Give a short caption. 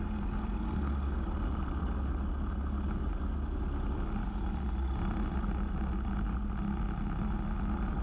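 Briggs & Stratton LO206 single-cylinder four-stroke kart engines running at race speed, heard close up from a kart-mounted camera with other karts running alongside and just ahead. The engine noise is loud and continuous.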